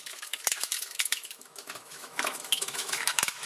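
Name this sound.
shredder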